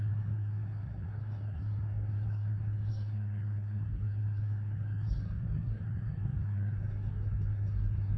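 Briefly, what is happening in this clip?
Small birds chirping outdoors: many short, quick, falling chirps, scattered irregularly, over a steady low mechanical hum.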